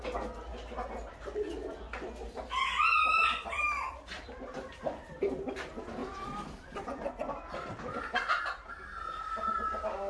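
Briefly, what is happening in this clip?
Roosters crowing.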